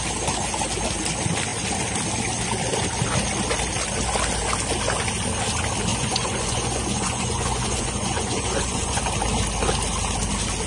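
Water trickling and flowing steadily, with many small splashy ticks.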